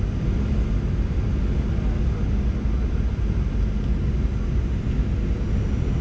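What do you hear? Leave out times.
Cabin noise inside a Boeing 737-800 on final approach: the steady low rumble of its CFM56-7B turbofans and the airflow, heard at a window seat beside the engine, with a faint steady hum above it.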